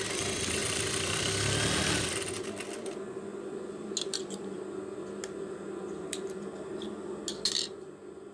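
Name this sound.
sewing machine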